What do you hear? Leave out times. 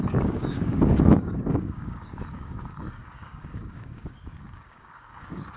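Donkey-drawn cart moving over a gravel track.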